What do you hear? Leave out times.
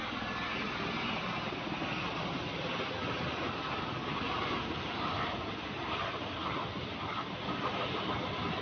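Bell Boeing MV-22 Osprey tiltrotor passing low overhead and climbing away, its two large proprotors and engines making a loud, steady rushing drone.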